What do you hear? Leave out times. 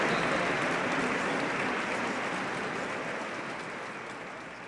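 Audience applauding, the clapping fading out steadily to nothing.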